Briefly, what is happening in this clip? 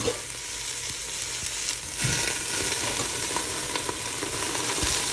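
Garlic and onion sizzling in hot oil in a stainless steel pot, with a steady hiss of frying. Short knocks and scrapes of a spatula stirring against the pot come now and then.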